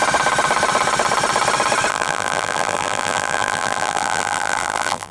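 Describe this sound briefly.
iRobot Looj 330 gutter-cleaning robot running in a metal gutter, its electric motor spinning the auger in a steady whirr with a fast rattling beat.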